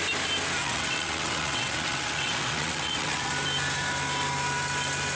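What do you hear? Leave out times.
Kubota ER-447 rice combine harvester running steadily under load: diesel engine and cutting and threshing machinery working through the standing rice at close range.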